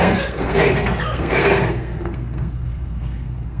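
Stainless steel wire brush scraped hard back and forth across clear bra (paint protection film) on a painted demo panel, in a scratch-resistance test. It makes about three scraping strokes in the first two seconds, then stops.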